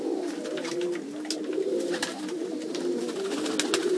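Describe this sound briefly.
Many domestic pigeons cooing at once, a continuous overlapping chorus of low coos in the loft, with a few brief sharp noises here and there.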